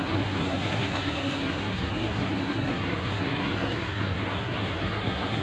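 Water from a garden hose spraying and splashing onto a bovine and the flooded ground, a steady rain-like hiss.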